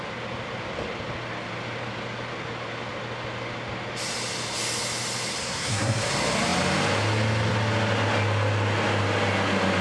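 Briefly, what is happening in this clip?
Class 142 Pacer diesel railbus idling at the platform.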